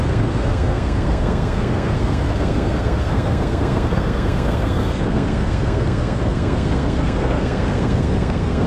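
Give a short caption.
Steady cabin noise of a Cessna 172SP: the engine and propeller drone mixed with a rush of wind, unchanging throughout.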